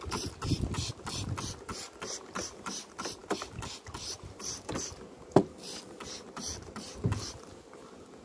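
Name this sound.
spray bottle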